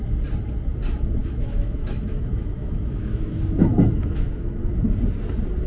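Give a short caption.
Electric commuter train running on the line, heard from inside the front car.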